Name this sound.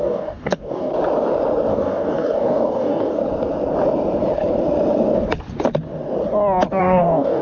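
skateboard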